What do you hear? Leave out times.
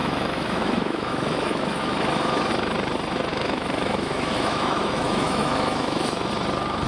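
US Coast Guard MH-65 Dolphin helicopter hovering low and setting down. Its rotor wash and twin turbines make a steady dense noise, with a thin high whine held over it throughout.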